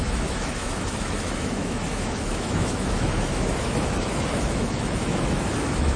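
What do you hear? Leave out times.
Heavy rain falling steadily, with low rumbles of thunder rolling underneath.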